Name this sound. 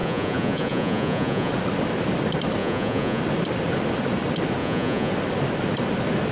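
computer mouse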